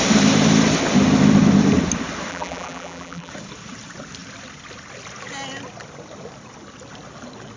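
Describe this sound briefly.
Personal watercraft (jet ski) engine running under throttle with the hiss of spray.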